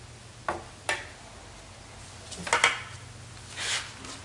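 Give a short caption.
A few light clicks and taps of a plastic welding iron and gloved hands against a plastic headlight housing.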